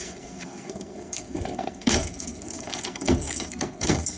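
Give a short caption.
A sharp knock as the ballot bin's rear door is pushed shut.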